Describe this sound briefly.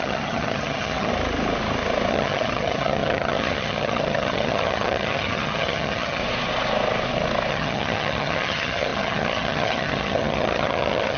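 Air ambulance helicopter running on the ground with its turbine engine and rotor turning, a steady din with a high turbine whine.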